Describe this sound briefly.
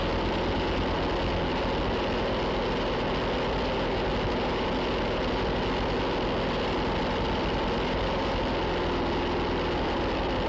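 Motorcycle engine running steadily at cruising speed, loud and unchanging, mixed with wind rush from riding.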